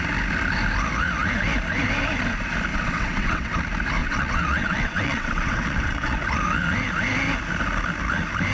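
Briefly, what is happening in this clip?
On-board sound of a radio-controlled Team Durango car lapping a wet track.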